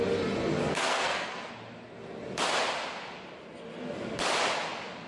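Three cannon shots from model galleons in a mock battle, each a sharp bang about a second and three quarters apart, ringing out in a long echo through the large hall. A low crowd murmur is heard before the first shot.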